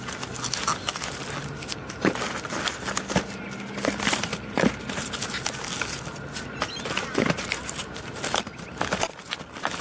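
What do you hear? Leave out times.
Strawberries handled in a thin plastic punnet: irregular crinkles and clicks of the plastic as berries are moved about and their leafy tops plucked off.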